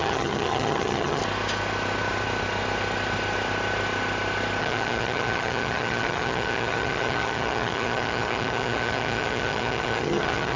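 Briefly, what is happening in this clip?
An engine idling steadily with a constant low hum under a dense hiss.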